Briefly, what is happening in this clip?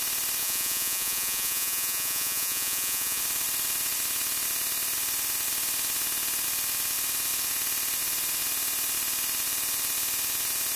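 Loud, steady static hiss with no breaks and no other events.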